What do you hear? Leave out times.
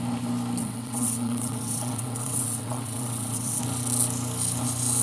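Single-phase capacitor washing-machine motor (180 W, 127 V, 60 Hz) running steadily with a low mains hum, turning in reverse after its capacitor leads were swapped.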